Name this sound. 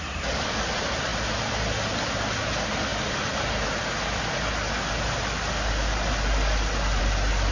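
flowing water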